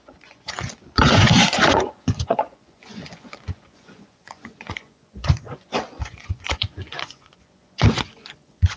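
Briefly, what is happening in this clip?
Wrapping torn and crinkled off a sealed trading-card hobby box as it is opened.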